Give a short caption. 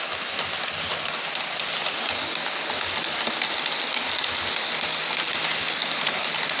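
HO-scale model trains running on KATO Unitrack: a continuous fine rattle and clicking of small metal wheels rolling over the track. An E5 series shinkansen model and a train of Taki 43000 tank cars pass.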